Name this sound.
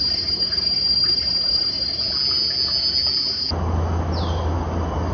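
insects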